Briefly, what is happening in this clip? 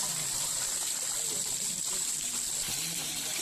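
Water spraying onto a tractor while it is washed: a steady hiss of spray and splashing.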